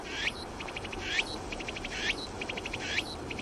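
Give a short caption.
Cicadas calling.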